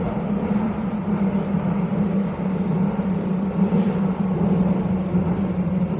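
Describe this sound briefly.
Copenhagen Metro driverless electric train running through a tunnel, heard from inside the car: a steady rumble of wheels on rail under a low motor hum.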